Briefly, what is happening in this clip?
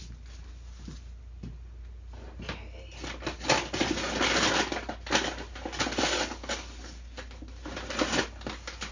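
Handling noise in a small kitchen.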